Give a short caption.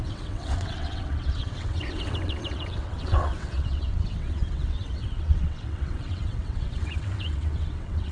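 Outdoor ambience: birds calling in short rapid trills here and there, over a steady low rumble.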